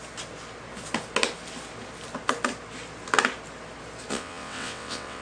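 Hands handling a cardboard shipping box: several short, sharp scrapes and knocks in small clusters, the loudest about three and a half seconds in.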